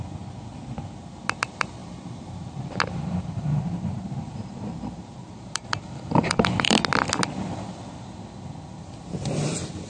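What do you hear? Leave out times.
Handling noise from the recording phone: scattered sharp clicks and taps over a faint low hum.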